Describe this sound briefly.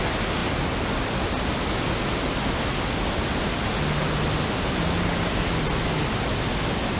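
Steady rushing of water pouring over a wide, low rock-ledge waterfall.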